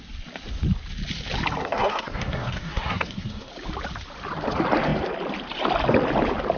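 Canoe paddles dipping and pulling through river water, with several swells of splashing and swishing over a low wind rumble on the microphone.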